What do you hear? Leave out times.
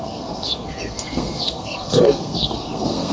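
Japanese quail making soft, high chirping calls throughout, with a few brief low thumps and rustles as the birds move about and fluff their feathers.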